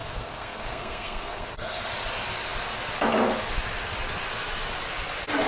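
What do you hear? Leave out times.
Button mushrooms and onion frying in oil in a pan, sizzling steadily while being stirred.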